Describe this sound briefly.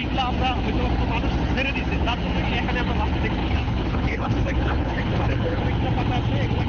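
A motorboat's engine running steadily and loudly, a constant low hum under the boat, with people's voices talking over it.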